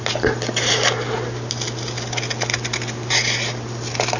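Scissors trimming the edge of a small black paper frame: a few soft snips and rustles, with a sharper click about half a second in.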